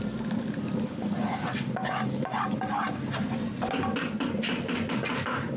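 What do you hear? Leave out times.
Spatula scraping and knocking against a metal pan as thick sauce is stirred, with pots and utensils clattering and some wet, liquid sounds.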